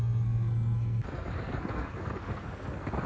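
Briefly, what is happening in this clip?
Cars on the move.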